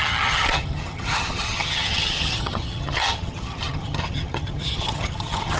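Handling noise as a soft-bristle deck brush is turned on the threaded end of an aluminium telescopic extension pole: scraping and rubbing, with a few sharp clicks about a half, three and five and a half seconds in, over a steady low rumble.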